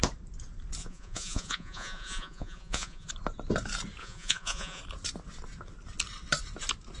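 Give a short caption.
Someone eating noodles: irregular chewing and smacking sounds with many short clicks scattered throughout.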